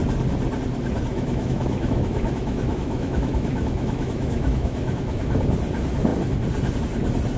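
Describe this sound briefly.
Harz narrow-gauge steam train passing close by at a level crossing: a heavy low rumble with quick clattering of wheels and wagons on the rails.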